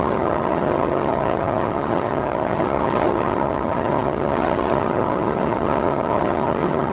Most, Česká republika - Air system for the new Lake Most
Air system for the new Lake Most
Most, Czech Republic